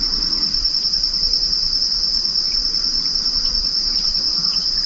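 Insects trilling: a steady, unbroken high-pitched drone that holds at one pitch over a faint background hiss.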